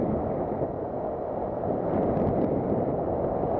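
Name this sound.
wind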